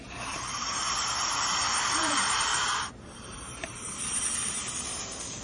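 Snake hissing: a long, loud hiss that cuts off sharply a little over two and a half seconds in, followed by a quieter hiss.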